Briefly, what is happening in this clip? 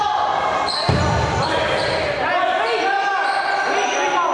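Dodgeball players calling out and shouting over one another in a reverberant gymnasium, with a dodgeball thumping on the hard floor.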